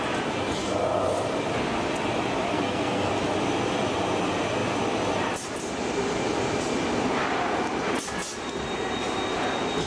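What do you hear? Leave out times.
Square-bottom paper shopping bag making machine running: a steady, loud mechanical clatter of its conveyors, rollers and folding stations, with a few sharp clicks scattered through it.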